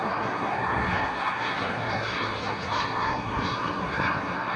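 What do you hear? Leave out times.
Motor and propeller whine of a radio-controlled Flex Innovations Cessna 180 floatplane on a low pass.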